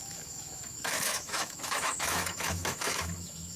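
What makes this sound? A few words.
plastic panels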